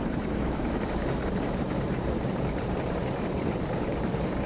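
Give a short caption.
Belanger Freestyler soft-touch car wash heard from inside the car: foam-cloth brushes scrubbing over the glass and body amid water spray, a loud, steady wash noise.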